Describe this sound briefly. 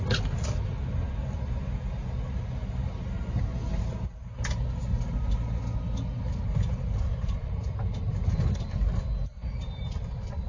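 Steady low rumble of a car driving, heard from inside the cabin.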